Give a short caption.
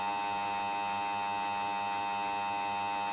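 Emergency Alert System tones.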